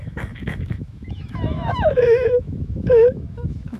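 A man wailing in wordless cries: a long, wavering cry about one and a half seconds in, then a short, loud yelp near the end.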